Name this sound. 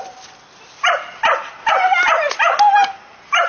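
dog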